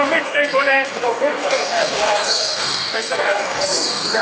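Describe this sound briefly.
Basketball game in a large gym: the ball bouncing on the court floor amid players' indistinct shouts and calls, echoing around the hall.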